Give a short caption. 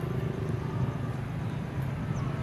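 Steady low rumble of outdoor background noise.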